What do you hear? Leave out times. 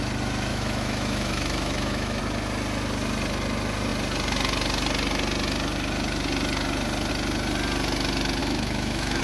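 Woodland Mills HM130Max portable bandsaw mill sawing through a log: its small gasoline engine runs steadily under load while the band blade cuts.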